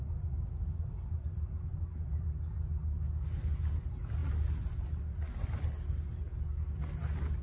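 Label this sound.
tent fabric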